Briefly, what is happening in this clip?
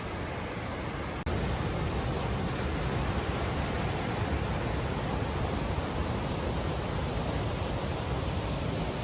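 Sturgeon River running high through rapids and falls: a steady rush of white water.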